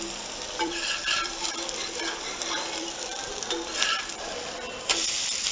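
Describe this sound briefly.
Adai batter and oil sizzling on a cast-iron dosa tawa.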